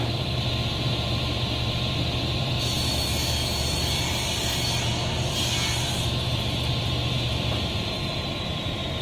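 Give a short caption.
Table saw running at full speed.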